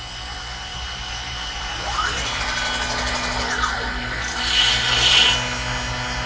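Silverback 6060 CNC router moving its gantry over a steady motor hum, the stepper whine rising as it speeds up and falling as it slows. About four and a half seconds in comes a brief, louder grinding as the spinning bit just starts to cut into the wood.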